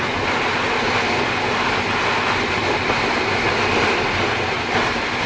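Steady wind rush on an action camera's built-in microphone, with the even drone of a Bajaj Pulsar NS200's single-cylinder engine underneath, as the motorcycle cruises at highway speed.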